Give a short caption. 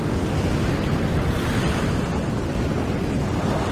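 Rough ocean surf breaking over coastal rocks.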